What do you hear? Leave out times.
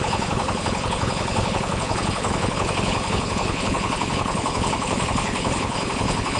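Single-cylinder 26 HP diesel engine running steadily just after an electric-starter start, with a fast, even knocking from its firing strokes, turning a belt-driven piston air compressor.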